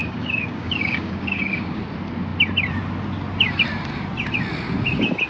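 A bird chirping over and over in short, high, falling notes, a couple of times a second, over a steady low hum.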